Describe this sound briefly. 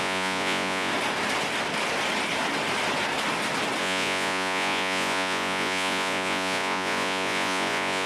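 Steady, even rushing noise, like rain or running water, holding at one level throughout with no distinct knocks or voices.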